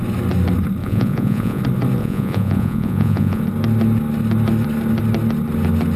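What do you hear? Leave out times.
Yamaha outboard motor pushing a Phantom 21 speedboat along at speed, running steadily.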